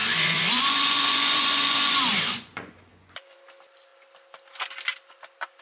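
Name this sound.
power drill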